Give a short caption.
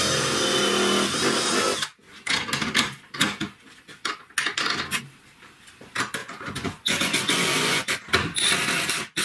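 Woodworking assembly sounds: knocks and scrapes of plywood panels being handled, and several short runs of a cordless driver driving screws.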